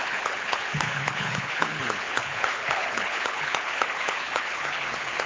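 Audience applauding steadily after a talk, with a brief voice or two among the crowd about a second in.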